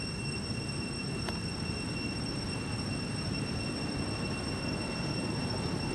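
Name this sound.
ambient noise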